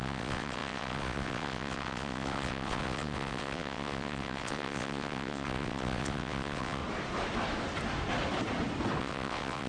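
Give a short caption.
Railway carriage running along the line, heard from an open window: a steady rumble of the wheels on the track.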